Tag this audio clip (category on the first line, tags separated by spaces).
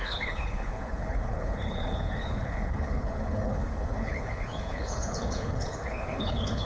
Soundscapes > Nature
alice-holt-forest field-recording soundscape nature